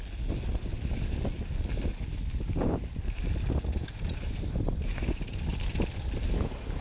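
Wind buffeting an action camera's microphone over the rumble of mountain bike tyres on a loose gravel trail at speed, with many short rattles and knocks from the bike.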